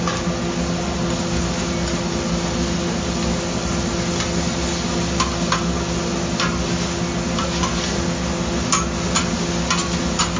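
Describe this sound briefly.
Shaved steak, onions and peppers sizzling on a flat-top griddle over a steady hum.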